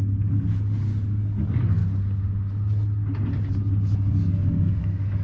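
Farm tractor engine running steadily at a constant speed, a low even hum with no change in pitch.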